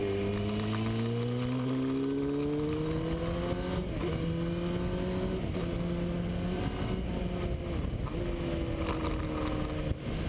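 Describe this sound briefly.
Motorcycle engine running under changing throttle, its pitch climbing and falling again and again as it accelerates and eases off. A steady rush of wind noise lies underneath.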